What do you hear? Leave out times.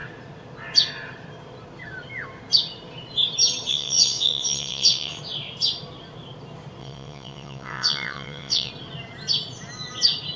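Songbirds chirping and singing.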